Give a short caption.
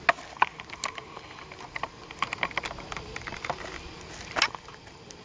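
Wooden bottom board of a honeybee hive box being pulled out and handled.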